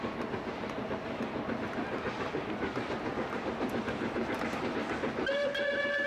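Hedjaz Railway steam locomotive approaching, its exhaust chuffing in a quick, regular beat that grows louder. About five seconds in, its whistle starts: one long steady blast.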